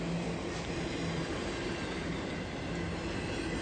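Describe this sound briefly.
Freight cars rolling past at speed: a loud, steady rumble of steel wheels on rail that goes on without a break.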